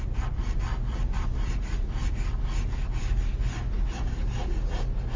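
Red Flair felt-tip pen drawing quick repeated strokes on paper: faint scratching, about four strokes a second.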